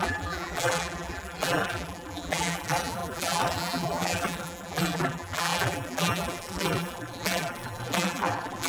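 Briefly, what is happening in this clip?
Inline skates knocking down on concrete with each short step.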